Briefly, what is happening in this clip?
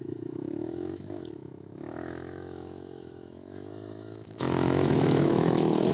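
Honda CRF pit bike engines, small four-stroke singles, running as the bikes ride off, with the pitch rising and falling under throttle.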